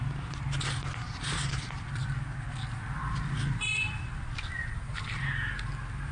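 Footsteps on a dry dirt path, scattered short scuffs and clicks over a steady low rumble, with one brief high chirp a little past the middle.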